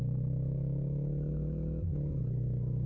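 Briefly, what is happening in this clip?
Yamaha MT-07 parallel-twin engine running in third gear at city speed.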